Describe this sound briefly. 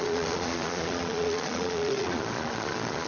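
Nissan Diesel P-U33L city bus's diesel engine revving up through the gears as the bus accelerates, growing louder. The engine note rises, drops at each gear change and rises again, with the rattly character typical of this bus.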